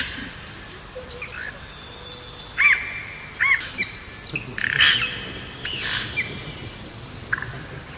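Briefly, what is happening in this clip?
Birds chirping and calling.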